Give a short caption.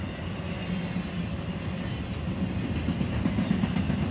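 Double-stack container well cars of a freight train rolling past on the rails: a steady low rumble of wheels on track that swells and eases several times.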